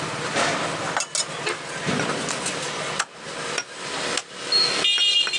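Butcher's cleaver chopping on a wooden log block: about six sharp, irregular knocks. Near the end a brief ringing sound with several high tones comes in.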